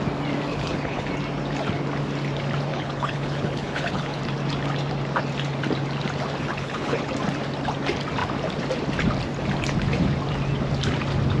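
Small lake waves lapping and trickling against the shore and jetty, with scattered little splashes and a steady low hum underneath.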